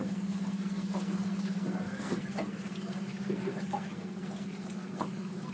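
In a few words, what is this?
outboard motor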